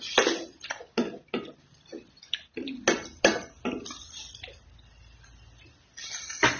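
Wooden spatula scraping and knocking against a stainless steel pan while stirring sautéed pork and vegetables, in irregular strokes, with one longer, louder scrape about six and a half seconds in.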